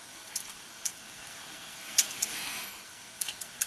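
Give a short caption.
Light clicks and small metallic clinks of a piston, piston ring and ring expander pliers being handled on a workbench.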